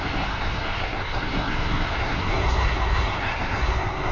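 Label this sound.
ambient noise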